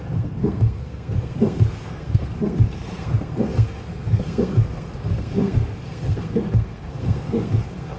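Heavy thunderstorm rain and wind on a car, heard from inside the cabin, with a low thump repeating about twice a second.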